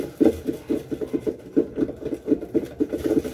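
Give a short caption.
Birds pecking seed in a cardboard box feeder: a dense, continuous run of rapid small taps on cardboard, with a few short high peeps now and then.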